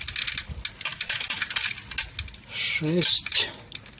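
Rapid clicking and rattling from a homemade hand-pushed seeder's roller chain drive and seed-metering unit as its drive wheel is turned slowly by hand. The clicks thin out after about two and a half seconds.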